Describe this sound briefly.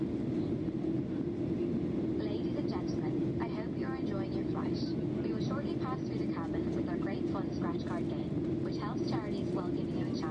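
Steady cabin drone of a Boeing 737-800 in flight: its CFM56-7B jet engines and the rush of air along the fuselage, heard from a window seat inside the cabin.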